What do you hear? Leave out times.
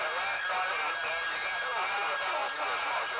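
CB radio receiver on channel 28 bringing in skip: several distant stations transmitting at once, their voices garbled and piled on top of each other under a steady heterodyne whistle, the sign of stations doubling over one another.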